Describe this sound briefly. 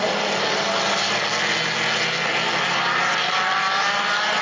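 A pack of standard-class autocross cars racing on a dirt track, several engines revving hard at once.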